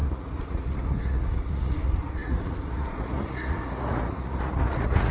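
Wind rushing over an action camera's microphone on a moving bicycle: a steady low rumble that turns rougher and a little louder near the end.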